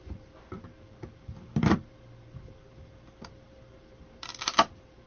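Plastic wrapper being cut and peeled off a trading-card hobby box and the lid opened: light scratching and crinkling, with two louder rustles, one about halfway through and a quick cluster near the end.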